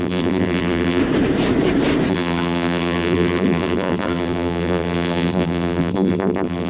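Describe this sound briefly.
Steel tow-bar fittings clinking and knocking as they are tightened with a wrench and fitted onto a truck's front towing point.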